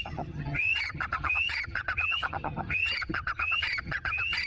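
Grey francolin calling loudly and repeatedly: a quick, rhythmic run of harsh notes, each phrase carrying a short rising squeal, coming again about once a second.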